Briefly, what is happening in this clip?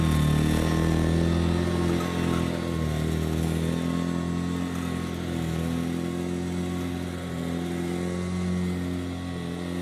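Vintage Hoover Junior 119 upright vacuum cleaner running as it is pushed over carpet.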